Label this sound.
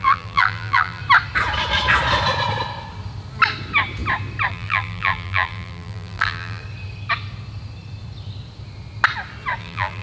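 wild turkey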